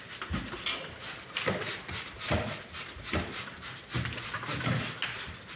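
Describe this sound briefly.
Hand squeegee working across a large wet, soapy glass pane being cleaned for tinting.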